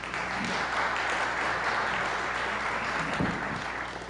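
Audience applauding, the clapping steady for a few seconds and fading away near the end.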